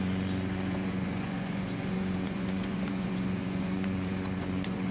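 Steady low hum of a running motor, even in pitch throughout, with one sharp click a little before the end.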